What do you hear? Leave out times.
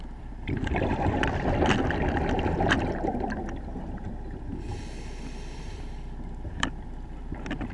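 Scuba diver breathing through a regulator: a short hiss on each inhale.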